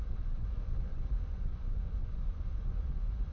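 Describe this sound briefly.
Loud, continuous low rumble with hiss above it, its level fluttering rapidly and never pausing.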